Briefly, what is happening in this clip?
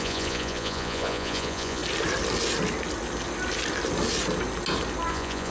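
Beef masala sizzling and bubbling as it is fried down in a steel pot and stirred with a silicone spatula: the bhuna stage, cooking the masala until the oil separates.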